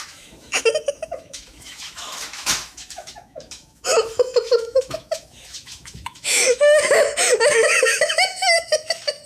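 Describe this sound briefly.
A person laughing hard in repeated fits that break into coughing.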